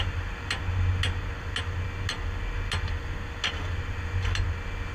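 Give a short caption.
A tracked skid steer's engine running low and steady under the hydraulic drive head.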